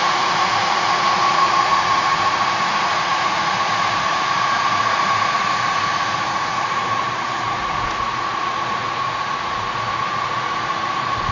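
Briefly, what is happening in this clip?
Cooling fans of a Dewon Lipolaser MEGA diode-laser lipolysis machine and its vented treatment pads running.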